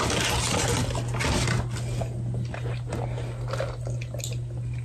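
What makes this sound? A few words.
chewing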